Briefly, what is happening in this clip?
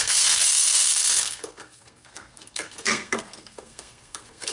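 Half-inch-drive ratchet on a 14 mm socket and a run of extensions, clicking rapidly in several loud bursts as the loosened starter mounting bolt is spun out.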